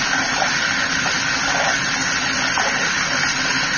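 Tap water pouring steadily into a stainless-steel pot of chopped vegetable pieces in a steel sink, with a hand swishing the pieces about to rinse them.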